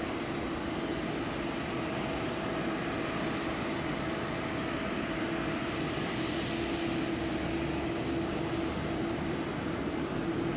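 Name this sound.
jet engine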